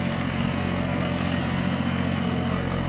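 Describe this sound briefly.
Kubota D1703 three-cylinder diesel engine of a mini excavator running at a steady speed.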